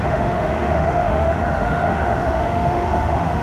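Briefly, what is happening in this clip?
Kawasaki C151 metro train heard from inside the carriage.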